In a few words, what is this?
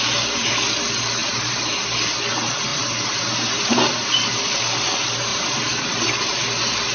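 water tap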